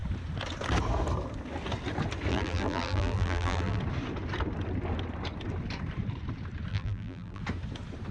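Wind buffeting the microphone and water rushing past the hull of a racing sailing yacht under way, with sharp clicks scattered throughout from the cockpit sheet winches being worked by the crew.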